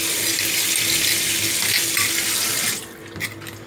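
Kitchen tap running steadily into the sink for about three seconds, then shut off, with a few faint clinks.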